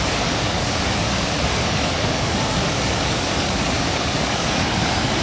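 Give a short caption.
Ristafallet, a large waterfall about 14 m high and 50 m wide, and the whitewater rapids below it: a steady, unbroken rush of falling water.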